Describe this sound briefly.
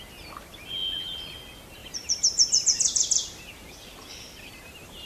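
Songbirds singing.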